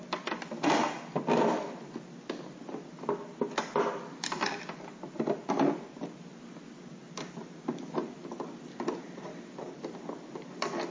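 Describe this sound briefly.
Hand tools and small parts handled on a workbench during assembly: irregular clicks, taps and knocks.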